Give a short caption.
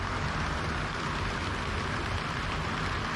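HO-scale model train running on the layout track: a steady hiss of small metal wheels rolling on the rails.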